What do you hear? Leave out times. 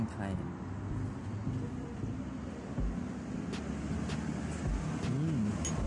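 Steady road traffic noise in the background.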